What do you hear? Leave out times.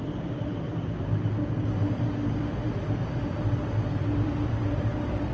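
Rotterdam metro train arriving at an underground station platform: a steady rumble with a constant hum.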